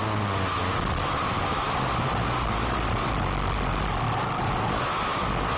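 Motocross dirt bike's engine heard from an onboard camera, loud, its pitch rising and falling as the rider works the throttle through the gears, under a thick rush of wind and track noise.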